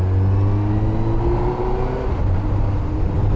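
Honda Hornet motorcycle engine pulling away, its pitch rising steadily for about two and a half seconds, then falling back and running on at a steady pitch, over a low rumble.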